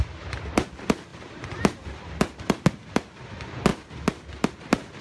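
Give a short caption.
Fireworks display.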